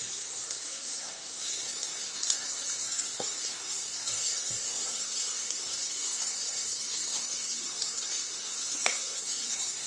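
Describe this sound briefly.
Hot oil sizzling steadily in a kadai around masala-marinated mutton pieces as they are lifted out after frying.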